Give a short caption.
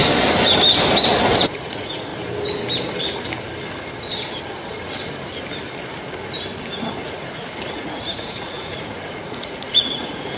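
Japanese tit calling repeatedly in short phrases over a steady background hiss.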